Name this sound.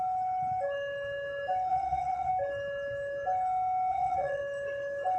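crossing alarm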